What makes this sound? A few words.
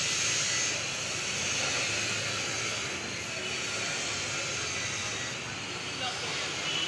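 vehicle horn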